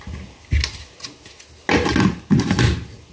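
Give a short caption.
Plastic blender jug and lid being handled: the lid is pressed and clicked onto the jug, with scattered knocks and rattles of plastic on plastic.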